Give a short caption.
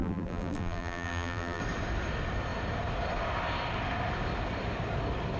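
Jet airliner engines running steadily.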